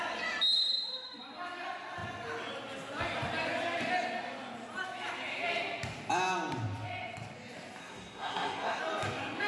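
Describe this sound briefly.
A basketball being dribbled and bouncing on a hard outdoor court during live play, under the shouts and chatter of players and spectators.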